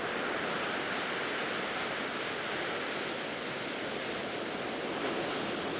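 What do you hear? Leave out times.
Ocean surf breaking and washing on a beach: a steady rush of noise that swells and eases slightly.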